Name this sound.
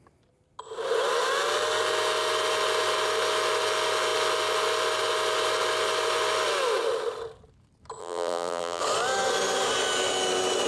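chainsaw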